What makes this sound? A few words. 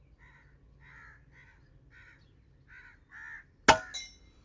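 crow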